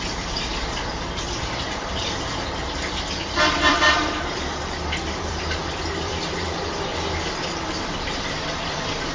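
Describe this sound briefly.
Old washing machine running a wash with a duvet load: a steady wash of water noise over a low, wavering motor hum.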